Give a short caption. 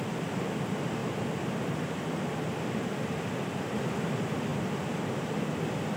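Floodwater rushing and churning through an underground car park: a steady, unbroken water noise.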